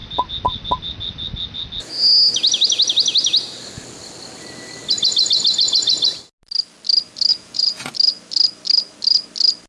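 Crickets chirping in high, regular chirps, the pattern changing abruptly a few times and settling near the end into about two chirps a second.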